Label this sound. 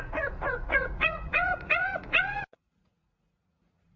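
dog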